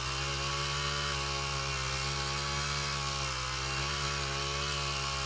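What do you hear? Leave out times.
Small engine running steadily.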